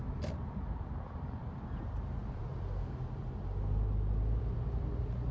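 Car driving, heard from inside the cabin: a steady low rumble of engine and road noise that grows somewhat louder about four seconds in. A faint click comes about half a second in.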